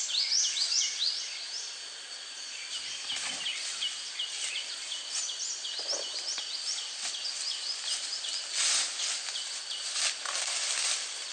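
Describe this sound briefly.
Outdoor ambience of birds chirping and singing fast runs of repeated notes over a steady high hiss.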